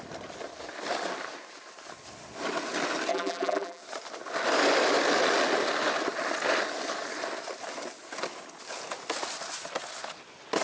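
Snowboard sliding down a groomed slope, its base and edges scraping over the snow in a steady hiss that swells and fades in several long surges.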